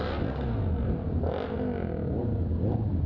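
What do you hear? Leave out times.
Motorcycle engines in a group ride: the BMW F800GS parallel-twin with its open, exhaust-only pipe running underneath while several motorcycles around it rev up and down, their pitches rising and falling, with a few sharp pops.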